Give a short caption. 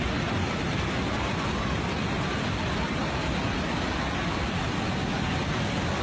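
Heavy storm surf breaking in a steady wash of noise.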